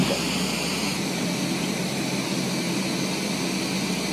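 Steady in-flight aircraft noise heard inside the aircraft: an even hiss of engines and airflow over a low hum, shifting slightly in tone about a second in.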